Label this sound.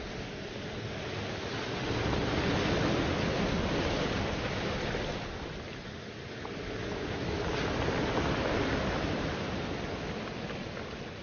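ocean waves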